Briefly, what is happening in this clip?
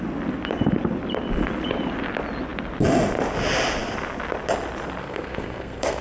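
Fireworks and firecrackers going off far below across a town, an irregular run of many sharp pops with no break.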